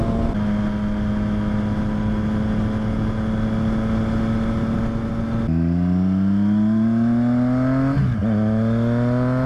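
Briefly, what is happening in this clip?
Triumph Street Triple 765 RS inline-three engine through its Yoshimura exhaust, running at a steady cruise.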